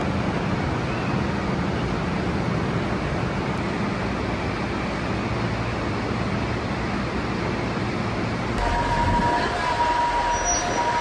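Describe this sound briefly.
DR2303 blue diesel railcar running, a steady low engine rumble.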